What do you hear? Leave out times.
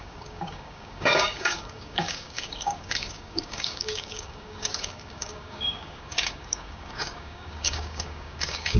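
Eating by hand: wet chewing and mouth clicks.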